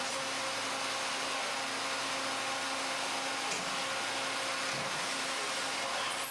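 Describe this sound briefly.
Large 1993 Niigata HN100B horizontal machining center running, a steady machine hum with several constant tones.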